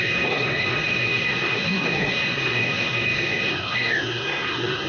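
Cordless drill running steadily as it spins the knee crank of a vertical milling machine, driving the knee up its elevating screw. Its whine dips in pitch briefly about four seconds in, then carries on.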